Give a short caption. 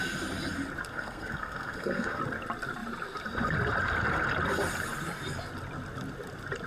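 Scuba regulator breathing underwater.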